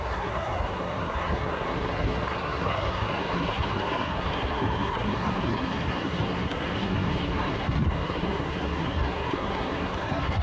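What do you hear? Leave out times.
Steady hum of motor-vehicle engine noise.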